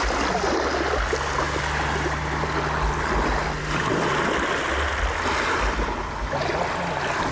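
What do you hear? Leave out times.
Small sea waves breaking and washing up a sandy shore.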